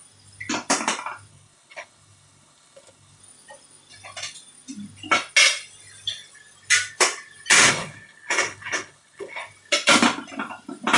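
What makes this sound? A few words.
water, pots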